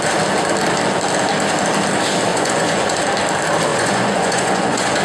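Large automatic stir-fry cooking machine running, its stirring paddles turning in the pot with a steady mechanical clatter.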